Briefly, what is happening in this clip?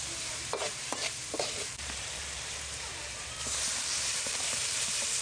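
A metal spatula clinks and scrapes against a steel wok as aromatics are stir-fried.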